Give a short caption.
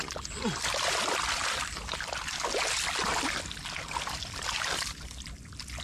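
Bare feet wading through ankle-deep muddy water.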